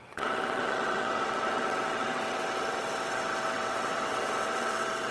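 Small metal lathe switched on about half a second in and running at a steady speed: an even motor and gear whine with a few clear steady tones.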